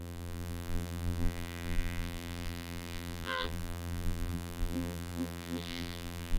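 Outdoor ambience with a steady wind-like hiss, faint chirps, and one short, sharp bird call about three and a half seconds in.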